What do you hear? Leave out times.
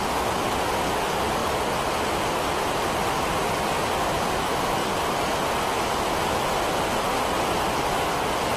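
Large whitewater river rapids rushing: a loud, steady roar of churning water that does not change.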